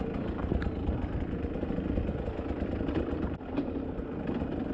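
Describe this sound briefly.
Dirt bike engine running while being ridden.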